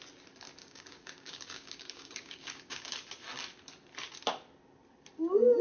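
Crinkling of a foil blind-bag packet as it is torn open and handled, with a sharp snap or tear about four and a half seconds in. Near the end a child's voice makes one drawn-out sound that falls in pitch.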